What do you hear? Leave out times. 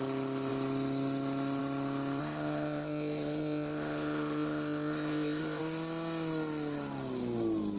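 Portable fire pump's petrol engine run at full throttle while it drives water into the hoses.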